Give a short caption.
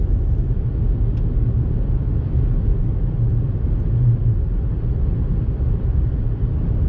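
Car interior driving noise: a steady low rumble of tyres and engine heard from inside the cabin while cruising on a paved road, with a few faint ticks.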